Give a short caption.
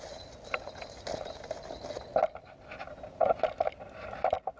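Handling noise close to the microphone.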